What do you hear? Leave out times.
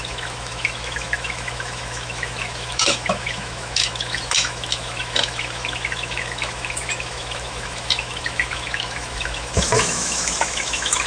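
Glass lily-pipe outflow and its clear clip being handled.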